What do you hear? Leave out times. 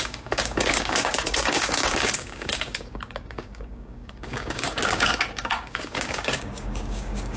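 Silicone spatula stirring and scraping crumbly cookie dough with chopped pistachios in a glass mixing bowl, in irregular bursts of gritty rustling and scraping.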